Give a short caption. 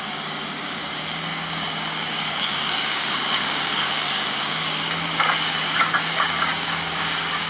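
Diesel engines of a JCB JS205 crawler excavator and a Komatsu mini excavator running steadily as they dig.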